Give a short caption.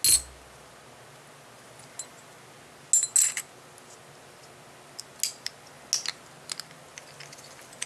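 Stainless steel gun-style cocking fidget slider being worked by hand: irregular sharp metallic clicks and clacks, often in quick clusters of two or three, with a few dull thumps.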